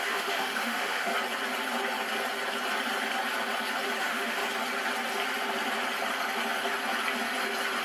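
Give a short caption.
Steady rushing sound of running water played through a TV speaker, with a faint held drone under it.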